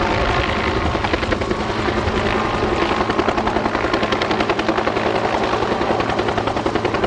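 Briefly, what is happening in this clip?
Bell UH-1 'Huey'-type helicopter hovering overhead, its main rotor beating in a fast, even pulse over the turbine's steady running.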